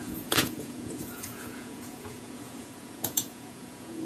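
Small sharp clicks of a precision screwdriver and tiny screw against a phone's mainboard: one clear click about half a second in, then two faint clicks just after three seconds.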